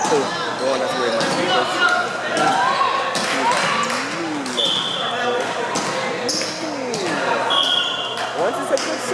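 Busy gymnasium ambience with many voices chattering and echoing in the hall, balls bouncing and being struck on the hardwood, with a few sharp knocks, and a few short high squeaks.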